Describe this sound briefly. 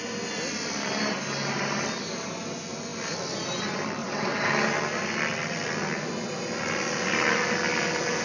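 Radio-controlled model helicopter flying overhead: its engine and rotor give a high whine that sweeps up and down in pitch several times as it manoeuvres and passes.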